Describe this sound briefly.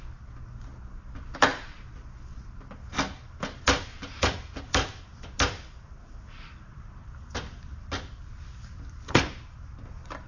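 Irregular sharp clicks and taps, a dozen or more, from hands working paint protection film onto a car fender, over a steady low hum.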